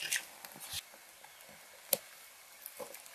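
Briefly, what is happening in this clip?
Small kindling fire of dry grass and twigs catching.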